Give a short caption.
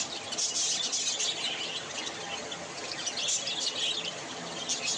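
A flock of budgerigars chattering continuously, a dense overlapping mix of high chirps, warbles and squeaks with no pause.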